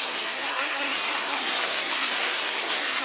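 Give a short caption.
Steady jet roar of a formation of five BAE Hawk T1 jets flying past, picked up by a cellphone microphone.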